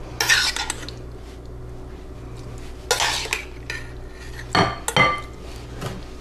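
Metal spoon scraping and clinking against a stainless steel pot as drained vegetables are spooned into a glass bowl, with a few sharp clinks in the last couple of seconds.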